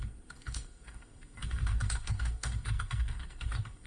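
Typing on a computer keyboard: an irregular run of key clicks, busier from about one and a half seconds in.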